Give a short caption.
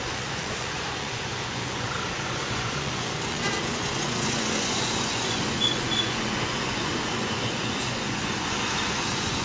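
Slow, congested road traffic: a coach's diesel engine running close by while it crawls in a jam, with motorcycles and a truck, as a steady hum.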